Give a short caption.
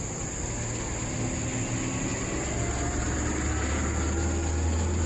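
Insects trilling in a steady, unbroken high-pitched chorus over a low rumble.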